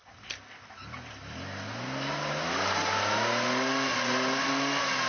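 Off-road 4x4's engine revving hard under load as the vehicle climbs a steep, rutted dirt gully. The revs rise about a second in and hold high, then dip briefly near the end and climb again. A few sharp knocks come at the very start.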